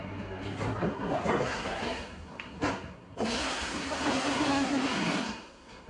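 Water splashing and running, in short irregular bursts and then a steady rush of about two seconds near the end that stops suddenly.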